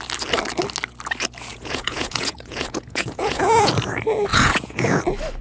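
Kittens chewing and crunching dry kibble from a bowl: a quick, irregular run of small crunches and clicks.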